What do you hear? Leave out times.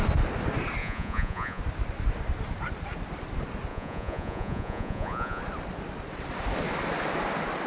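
Small waves washing in over the sand at the water's edge.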